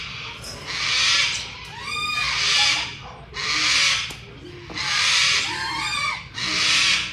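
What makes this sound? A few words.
poultry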